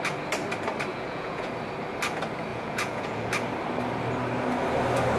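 Several light clicks over a steady background hum, then an engine's low hum that grows steadily louder over the last couple of seconds.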